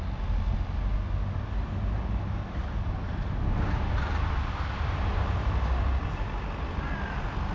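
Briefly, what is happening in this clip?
City street traffic: a steady low rumble of passing cars and heavier vehicles, with no single event standing out.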